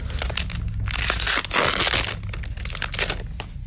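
Foil wrapper of a Magic: The Gathering set booster pack crinkling in the hands, then being torn open, loudest from about one to two seconds in, with lighter crinkles after.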